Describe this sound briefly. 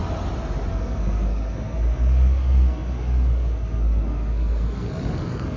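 Outdoor city-square ambience of distant road traffic.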